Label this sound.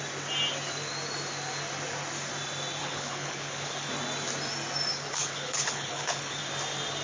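cardboard box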